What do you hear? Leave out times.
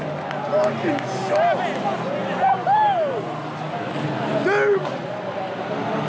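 Several banger-racing cars' engines revving over one another, their pitch rising and falling, with tyre scrub and a handful of sharp crunching impacts as the cars ram each other.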